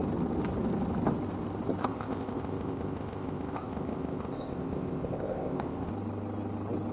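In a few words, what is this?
truck engine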